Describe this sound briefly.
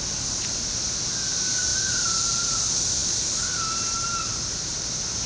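Steady, high-pitched drone of a cicada chorus.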